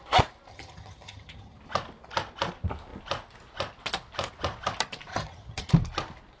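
Airsoft gunfire: a string of sharp, irregular single cracks, one loud one just after the start and then two or three a second from about one and a half seconds in, with a couple of low thuds among them.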